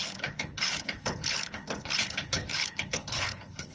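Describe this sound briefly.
Hand socket ratchet clicking in repeated short back-and-forth strokes as a bolt is backed out.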